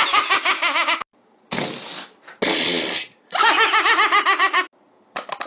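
A man laughing loudly and theatrically in two long bouts of rapid pulsing laughs, with raspy, breathy gasps between them. A quick run of short sharp clicks comes near the end.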